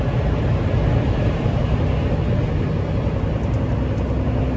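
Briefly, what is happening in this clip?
Inside a semi-truck's cab driving on a wet highway in rain.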